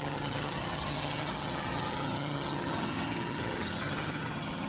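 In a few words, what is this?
car engine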